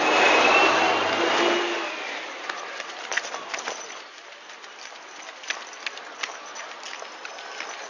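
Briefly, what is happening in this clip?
A train running over a level crossing.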